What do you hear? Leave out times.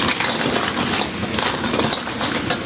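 Food sizzling and frying in a hot wok.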